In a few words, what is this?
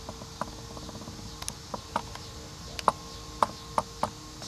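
insects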